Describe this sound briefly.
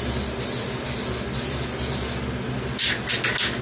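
Aerosol can of satin clear coat spraying onto wood in long steady hisses.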